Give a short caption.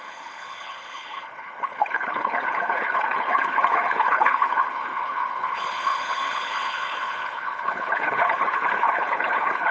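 Scuba diver breathing through a regulator, heard underwater: a short hiss on each inhale.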